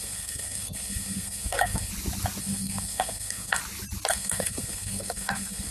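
Computer mouse clicking as a brush is painted on a mask: several faint, sharp clicks, some in close pairs, over a low steady hum.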